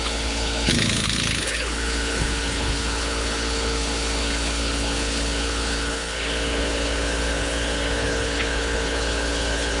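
Impact wrench rattling in a burst about a second in as it spins off the lug nuts, over a steady machine hum.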